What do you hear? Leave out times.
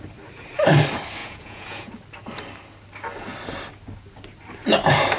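Scattered handling noises as a wrench is worked on the accessory-belt tensioner pulley.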